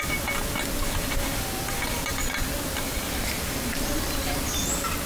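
Scattered light clicks and ticks over faint outdoor background, with a few short high bird chirps about four and a half seconds in.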